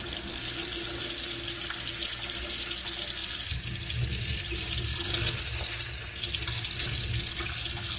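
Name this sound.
water tap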